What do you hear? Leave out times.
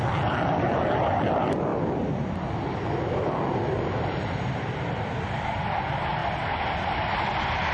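F-15C Eagle's twin Pratt & Whitney F100 turbofan jet engines running loud as the fighter flies past.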